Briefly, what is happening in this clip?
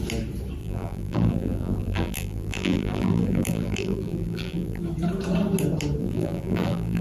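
Sharp clicks of the push buttons on a wireless intercom belt pack, pressed over and over at an uneven pace while its menus are stepped through.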